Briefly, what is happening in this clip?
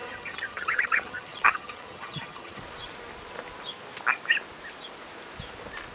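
Scattered short calls of domestic fowl, faint.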